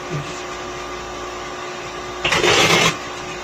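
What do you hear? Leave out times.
A deck of cards being shuffled by hand.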